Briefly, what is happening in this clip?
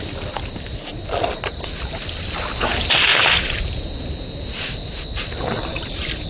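African elephant drinking at a waterhole.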